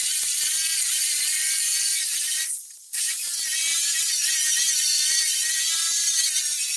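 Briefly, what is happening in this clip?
Small corded high-speed rotary tool grinding along rusty sheet-steel seams, a steady high whine that wavers in pitch as it bears on the metal.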